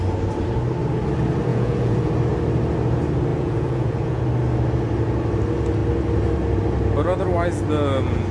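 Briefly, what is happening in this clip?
Mercedes-Benz O530 Citaro city bus running under way, heard from inside the passenger cabin: a steady drone from its OM906hLA six-cylinder diesel and driveline.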